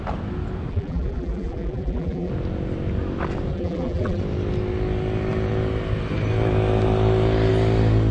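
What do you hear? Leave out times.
A motor vehicle's engine running close by with a steady hum that slowly rises in pitch.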